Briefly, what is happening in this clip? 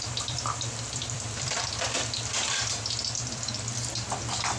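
Shrimp fritter batter (alamang okoy) frying in hot oil in a wok: steady sizzling with constant small crackles and a few louder pops scattered through, over a steady low hum.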